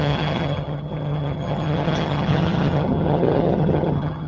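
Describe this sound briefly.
Motor vehicle engine running over road noise, its pitch rising and falling several times as it speeds up and slows.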